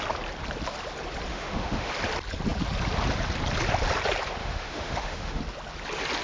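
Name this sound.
waves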